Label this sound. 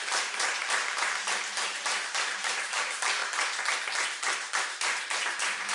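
applause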